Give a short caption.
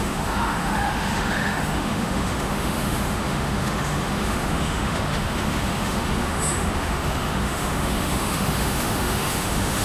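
Steady background room noise: a low hum under a soft hiss, with a few faint, scattered small sounds.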